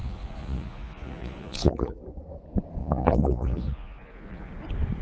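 A handheld action camera plunges into a hatchery raceway with a splash about one and a half seconds in. Its microphone then picks up muffled underwater gurgling and sloshing until it is lifted back out about three and a half seconds in.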